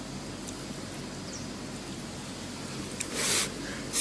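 Steady low hum, with a short rustle about three seconds in and a louder rustle right at the end.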